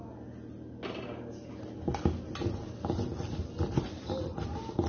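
Hands tossing and rubbing salt into Korean radish sticks in a stainless steel bowl: the sticks knock and rattle against each other and the metal bowl in quick, irregular clicks, starting about two seconds in.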